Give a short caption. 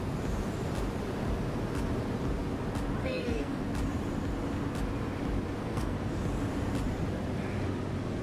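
Steady drone of a skydiving aircraft's engine and propeller, heard from inside the cabin during the climb.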